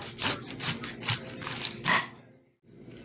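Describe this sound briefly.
Kitchen knife slicing green cabbage thinly on a wooden cutting board.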